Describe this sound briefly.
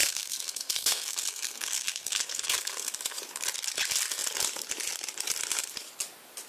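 Foil trading-card packet crinkling and crackling as it is opened by hand and the cards are pulled out.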